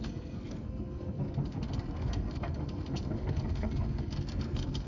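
Cat 312E L excavator's diesel engine running steadily while its Herder mowing bucket works, with many sharp, irregular clicks and rattles from the cutter bar over the engine noise.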